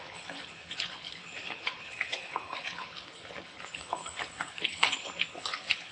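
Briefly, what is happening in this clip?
Many footsteps of a slow procession on a stone floor: a loose, irregular patter of taps and clicks, with a few brief thin high tones among them.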